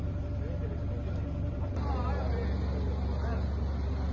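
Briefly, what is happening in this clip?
Steady, deep engine rumble of vehicles and heavy rescue machinery, with voices mixed in, over several clips cut together; the sound changes abruptly at each cut.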